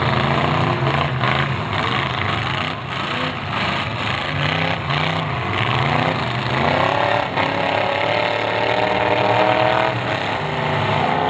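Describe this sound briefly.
Demolition derby cars' engines running and revving, rising and falling in pitch over and over, with a few sharp knocks.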